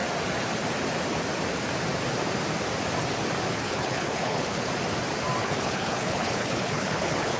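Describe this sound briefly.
Shallow river water rushing steadily over boulders below a waterfall, an even, unbroken rush of water.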